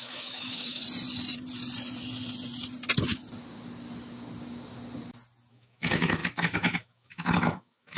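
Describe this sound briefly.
Twin-tip marker strokes scratching across paper as a drawing is coloured in, heard as repeated runs of dry hiss over a faint low hum.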